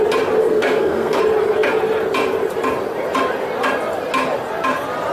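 Rhythmic striking, about two knocks a second, each with a short ringing tone, over the hubbub of a busy street-food crowd.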